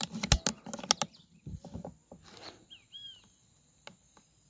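A quick run of sharp clicks and rattles in the first second or so as the scope-mounted rifle is handled and moved, then scattered faint knocks and two short chirping bird calls about three seconds in.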